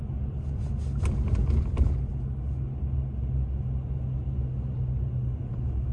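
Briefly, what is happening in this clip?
Steady low rumble of a car driving, with engine and road drone heard from inside the cabin. Four brief rushing swells break through along the way.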